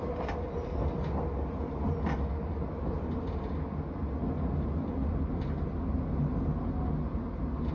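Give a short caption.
Alstom Citadis X05 tram running on the rails.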